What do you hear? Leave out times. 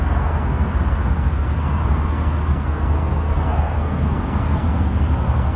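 Steady road traffic: cars and other vehicles running along a busy city street, with a continuous low rumble.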